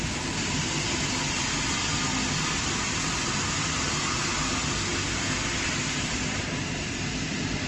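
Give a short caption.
Compressor scrap cutting machine running.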